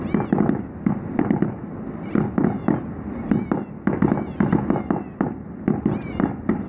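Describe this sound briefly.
Fireworks display going off about a mile away.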